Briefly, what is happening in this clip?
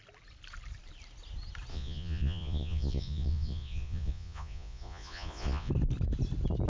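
Kayak paddle strokes in calm water: the blade dips, drips and makes small splashes at irregular intervals.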